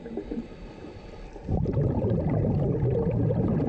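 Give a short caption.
A few sharp splashes as divers step off a dive boat's stern.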